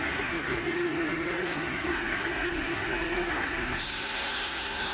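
Round-log sliding circular sawmill running: a steady mechanical noise with a constant hum. About four seconds in the hum stops and a brighter hiss takes over as the log on the sliding carriage moves up to the saw blade.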